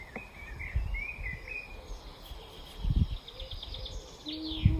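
Birdsong in the background: a warbling phrase, then a fast trill and two quick downward-sweeping notes near the end. Two soft low thumps come in between, about three seconds in and near the end.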